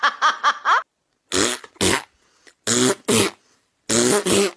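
A cat gives a quick run of about eight short, chirping meows in the first second. After a brief gap come loud, short, rough grunting bursts, singly and in pairs.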